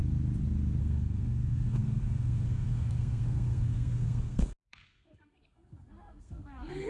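Steady, loud low rumble of large gym fans running, broken off suddenly by an edit about five seconds in. A voice starts up near the end.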